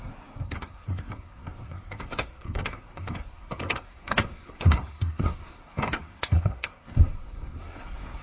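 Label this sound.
footsteps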